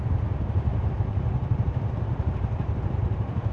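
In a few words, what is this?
ferry engine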